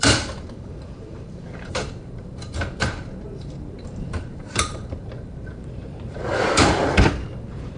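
Dishwasher upper rack being refitted. Its plastic front tabs snap into the track with a sharp click just after the start, followed by a few lighter clicks and rattles of the wire rack. Near the end the rack rolls in along its rails with a short rumble and two knocks.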